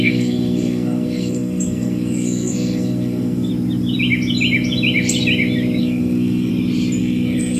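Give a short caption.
Wild songbirds singing.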